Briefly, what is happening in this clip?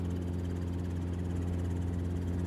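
Helicopter in flight, heard from inside the cabin: a steady drone of the engine and rotor, a low hum with evenly spaced overtones that holds unchanged throughout.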